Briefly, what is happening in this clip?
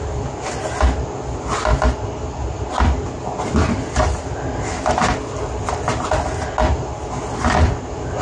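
Hands handling and fluffing a poly mesh (poly burlap) bundle and its ribbon on a wire wreath form: scattered soft rustles and small clicks.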